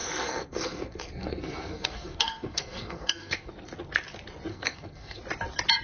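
Close-miked eating of spicy and sour chicken feet: wet chewing, sucking and lip-smacking on the sauce-coated foot, with many sharp clicks. A metal spoon scrapes and clinks on the ceramic plate as sauce is scooped.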